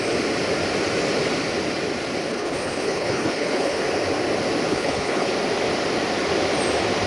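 Steady rushing of river water, with three brief faint high chirps.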